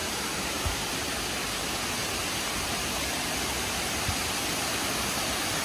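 Steady roar of rushing water from a waterfall up ahead, an even hiss with no pitch to it. Two soft low thumps come about a second and about four seconds in.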